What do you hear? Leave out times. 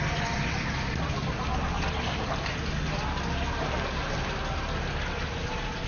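Steady rain, an even continuous hiss.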